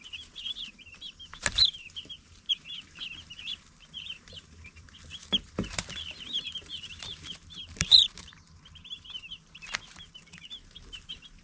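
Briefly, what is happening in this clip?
A brood of baby chicks peeping continuously, many short high peeps overlapping, with a few sharp knocks now and then.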